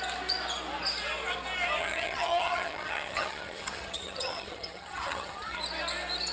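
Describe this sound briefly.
Basketball bouncing and players' feet on a hardwood gym floor during live play, over spectators talking and calling out in the gym.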